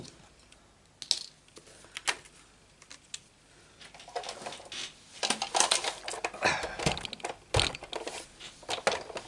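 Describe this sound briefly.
Light clicks and taps of plastic stamp and die cases being handled.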